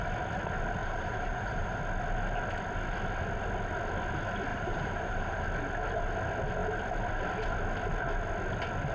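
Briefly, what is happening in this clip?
Steady underwater ambience of a swimming pool picked up by a camera in its waterproof housing: an even hum with several steady tones, and faint clicks now and then.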